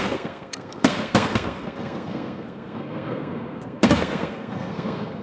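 Aerial firework shells bursting: a sharp bang just after the start, a quick run of smaller bangs a second or so later, then another loud bang about three and a half seconds in, with the booms lingering as a rumble between them.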